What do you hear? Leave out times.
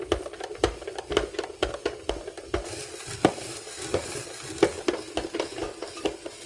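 Hand-cranked spiral vegetable slicer turning, its blade shaving squash into ribbons.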